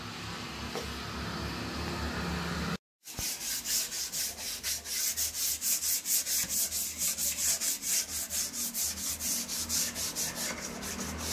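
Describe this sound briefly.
Sandpaper rubbed by hand back and forth along a reclaimed wood board, a fast, even run of short scratchy strokes.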